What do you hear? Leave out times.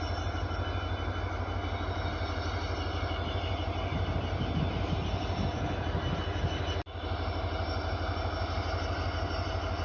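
Diesel locomotive engine of a container freight train running steadily while standing: an even low drone with steady overtones.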